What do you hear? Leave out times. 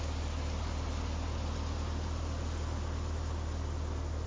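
Electric paddy thresher running steadily: a loud, constant low hum with a rushing noise over it.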